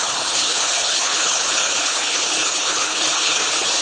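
Small corded angle grinder running steadily with an abrasive stripping disc pressed against fibreglass, grinding off old silicone residue. The disc is aggressive enough to cut into the laminate underneath.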